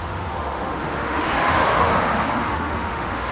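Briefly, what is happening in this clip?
Road traffic passing close by: cars, vans, a lorry and buses, each swelling and fading as it goes past, over a steady low engine rumble.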